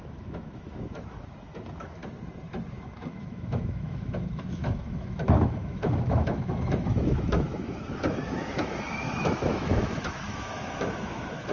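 A Mack MRU rear-loader garbage truck's diesel engine running and growing louder as the truck comes close, with clanks and knocks from the truck. There is a loud bang about five and a half seconds in, and a wavering higher whine a few seconds later.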